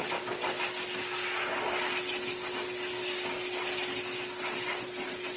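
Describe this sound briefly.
Heavy-duty K9 dog dryer blowing air through its hose into a dog's thick coat: a loud, steady rush of air over a constant motor hum. The rush changes and flutters as the nozzle moves through the fur.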